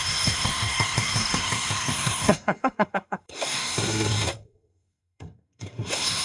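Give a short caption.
Bosch GSR 18-2-LI 18 V cordless drill/driver backing screws out of a sheet-metal case lid.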